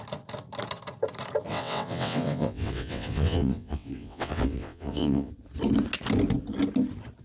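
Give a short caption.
Hand work with metal tools on a mixer tap's fixing nut under a sink: clicks, knocks and scraping of a tube wrench and spanner on the nut, with rustling of gloved hands and braided hoses.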